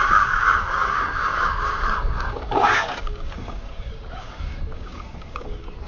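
Spinning reel whirring steadily as line is worked against a hooked fish, stopping about two seconds in. A brief sharp noise follows about two and a half seconds in, with low water and wind rumble underneath.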